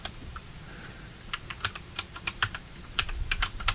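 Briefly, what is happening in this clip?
Computer keyboard typing: a faint run of irregular key clicks.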